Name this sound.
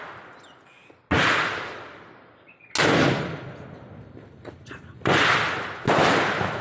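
gunshot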